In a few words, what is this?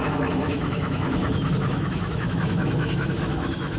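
dog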